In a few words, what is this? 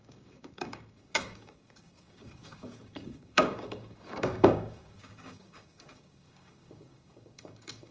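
cordless drill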